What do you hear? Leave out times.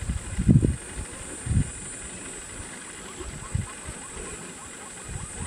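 Steady high-pitched insect drone, with irregular low rumbles and bumps.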